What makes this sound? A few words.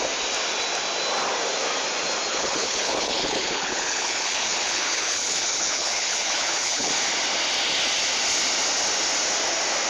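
jet engine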